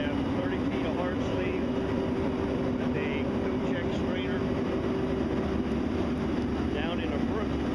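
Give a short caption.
Fire pumper's Cummins ISL9 diesel engine running steadily while driving its Hale Q-Max fire pump at draft: a constant, even hum that holds the same pitch throughout.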